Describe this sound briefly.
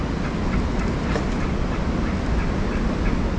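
Steady wind and water noise on the microphone.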